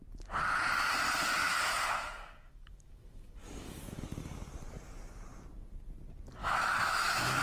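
Two forceful open-mouthed lion's breath exhales, each a loud breathy "haaa" lasting about two seconds. A much quieter inhale comes between them.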